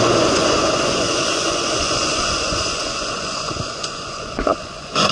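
Light aircraft's propeller engine passing by, a steady rushing drone that fades away as the plane recedes, its low hum dropping out about half a second in. Near the end there is a sharp knock and a short rustling burst from handling of the camera.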